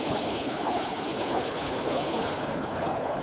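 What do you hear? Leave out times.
British Airways Boeing 777-236ER twin-engine jet on final approach.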